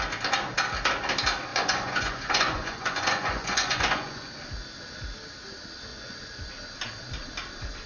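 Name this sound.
stove pump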